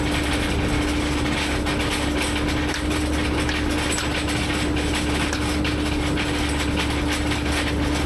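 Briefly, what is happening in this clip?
Grimme RH potato storage bunker unloading into a truck.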